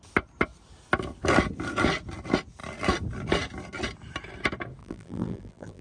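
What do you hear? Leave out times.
Concrete interlocking roof tiles being knocked with a claw hammer and scraped against each other as they are worked loose.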